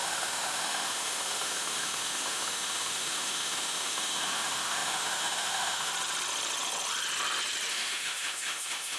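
3D-printed plastic wobbler (oscillating-cylinder) air engine running on compressed air, with a steady loud hiss of air. Near the end its separate exhaust puffs stand out as a regular beat.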